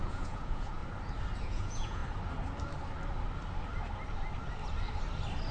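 Outdoor park ambience: a steady low rumble, with a faint high call repeating about three times a second and scattered short bird chirps.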